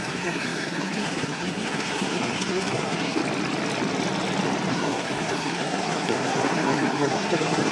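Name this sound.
aircraft engine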